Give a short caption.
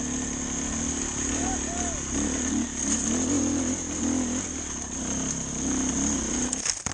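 Dirt bike engine running and revving under load on a rocky uphill climb, the pitch rising and falling with the throttle.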